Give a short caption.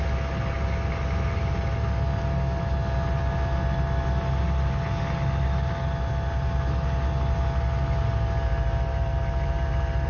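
A Hummer M998's diesel V8 running as the truck drives along, heard from inside the cab. It makes a loud, steady low drone with a constant whine above it.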